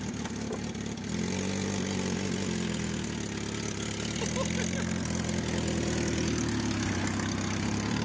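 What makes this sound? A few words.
motorcycle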